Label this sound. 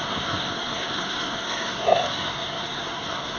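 animal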